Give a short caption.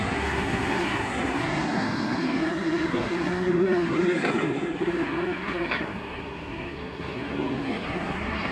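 Halla 130 wheeled excavator running steadily while digging, a continuous engine drone with a held tone. Several sharp knocks come through it.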